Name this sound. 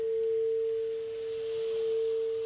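singing bowl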